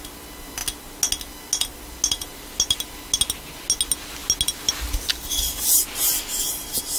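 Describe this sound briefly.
Fingers tapping quickly on a glass perfume bottle and its cap, close to the microphone.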